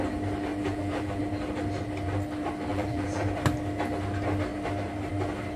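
A steady machine hum with a low throb that swells and fades about once a second, over faint soft rubbing and squishing of fingers working herbs into raw chicken breast; a single sharp click about three and a half seconds in.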